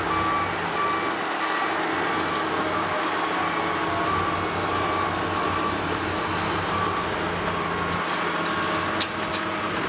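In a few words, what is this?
reversing alarm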